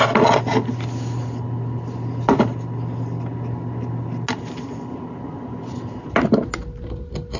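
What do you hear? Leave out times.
A hand-held knife whittling a poplar wood block.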